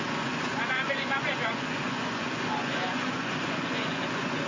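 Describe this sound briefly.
Busy street-food stall ambience: a steady wash of background crowd chatter and noise around satay skewers grilling over a charcoal grill.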